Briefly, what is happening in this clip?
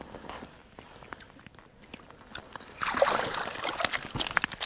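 Crunching and rustling of hands and clothing on snowy ice while an ice-fishing jig line is worked through a hole.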